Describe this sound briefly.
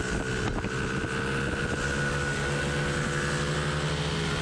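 50cc mini-motorcycle engine running hard at racing pace, its revs rising and falling through the corners.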